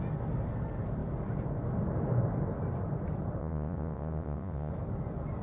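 Cumbre Vieja volcano erupting: a steady low rumble from the active vent, with no distinct blasts.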